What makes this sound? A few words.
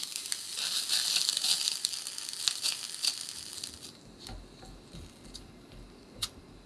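frying sausage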